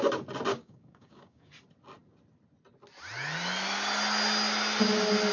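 Electric random orbital sander spinning up with a rising whine, then running steadily. It gets louder and rougher a couple of seconds later as the pad is pressed onto the plywood edge. Before it, a brief rubbing on the wood edge for about a second at the start.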